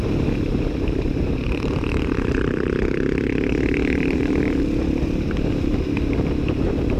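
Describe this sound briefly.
Supermoto motorcycle engine running at speed, heard from the bike under heavy wind rush; the revs rise and fall several times as the rider accelerates.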